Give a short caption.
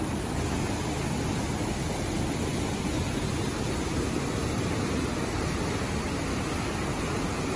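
Rushing water from a waterfall and its rocky mountain stream, a steady rush.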